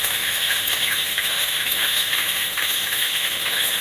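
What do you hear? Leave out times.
Pandan-wrapped chicken wings deep-frying in hot oil in a wok, a steady sizzle, with metal tongs stirring and turning the pieces.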